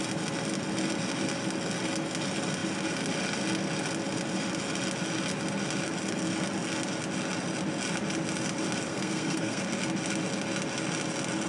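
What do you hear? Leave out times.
Stick-welding (SMAW) arc of a 5/32-inch 7018 electrode on DC electrode-positive at about 150 amps, crackling and frying steadily as a bead is run, with a steady underlying hum.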